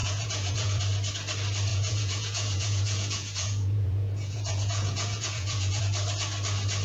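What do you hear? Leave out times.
A carrot rubbed back and forth on a flat stainless-steel hand grater.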